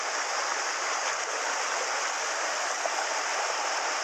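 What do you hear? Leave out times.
Rocky mountain headwater stream rushing over stones, a steady rush of water.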